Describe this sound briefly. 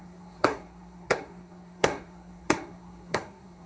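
A baby smacking the plastic tray of a high chair.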